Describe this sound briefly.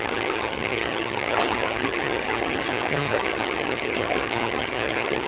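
Creek water flowing steadily over rock into a pool, a constant even rush, with small light splashes.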